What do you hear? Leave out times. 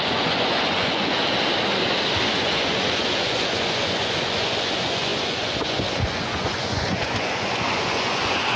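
Forest waterfall cascading over rock ledges into a pool: a loud, steady rush of falling water.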